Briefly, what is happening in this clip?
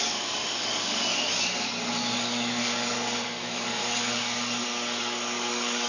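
Benchtop table saw running, its blade cutting through a wooden board as the board is pushed through: a loud, steady saw noise.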